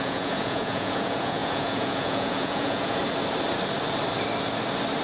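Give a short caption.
CNC shaping lathe for turning porcelain insulators, running steadily: an even machine drone with a steady hum and a thin high whine over it.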